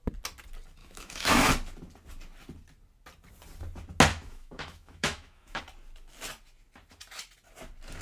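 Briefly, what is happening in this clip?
Straps on a foam packing insert being undone: the webbing is drawn through its metal slide buckles and dragged across the foam.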